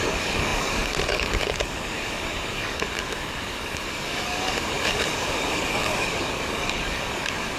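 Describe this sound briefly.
Surf washing up a sandy beach: a steady hiss of shallow foaming water.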